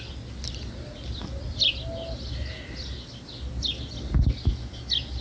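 Birds chirping faintly: short, high, falling chirps repeating about once a second, with a brief low thump about four and a half seconds in.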